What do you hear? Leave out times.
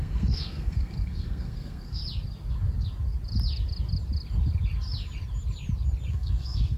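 Small birds chirping.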